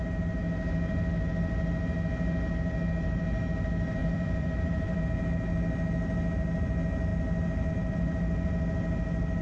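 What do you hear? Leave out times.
Helicopter in flight, heard from inside the cabin: the engine and rotors make a loud, steady drone with several constant whining tones above it.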